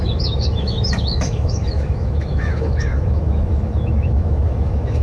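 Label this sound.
bird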